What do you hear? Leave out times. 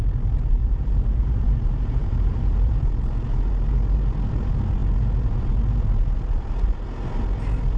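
Steady low rumble of a moving car heard from inside its cabin: road and engine noise while driving at low speed.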